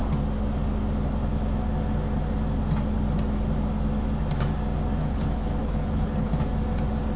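Sparse sharp clicks of computer keyboard keys and mouse buttons, about eight spread over the stretch, over a steady low electrical hum and a faint high whine.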